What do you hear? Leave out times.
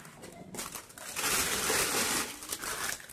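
Thin plastic grocery bags crinkling and rustling as they are handled, in irregular bursts.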